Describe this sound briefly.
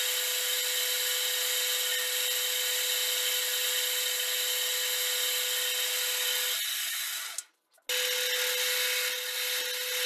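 Metal lathe running under cut while a cordless drill drives the compound-slide feed to turn a taper: a steady, multi-toned machine whine.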